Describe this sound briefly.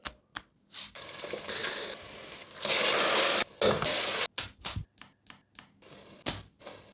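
Cooking sounds at a steel pressure-cooker pot: oil poured in, food frying, and a ladle stirring, scraping and knocking against the pot, with clinks, in short separate snatches.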